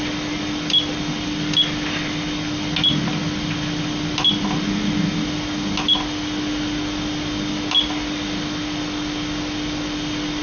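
Front-panel buttons of a Power-One Aurora grid-tie inverter pressed about six times, unevenly spaced, each press a click with a short high beep, as the display steps through its screens. A steady low hum runs underneath.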